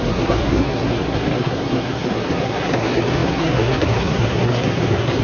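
Ryko Softgloss XS automatic car wash heard from inside the car: water spraying onto the body and glass with the wash machinery running, a loud, steady noise.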